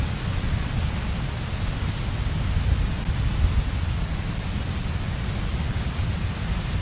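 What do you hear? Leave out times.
Wind buffeting an outdoor microphone.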